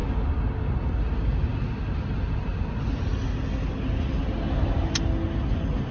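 Road and engine noise heard from inside a moving car's cabin: a steady low rumble, with a single brief click about four and a half seconds in.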